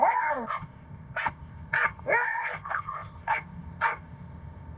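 A beagle and a dachshund puppy barking back and forth at each other in play, about ten barks, two of them drawn out into longer yowls.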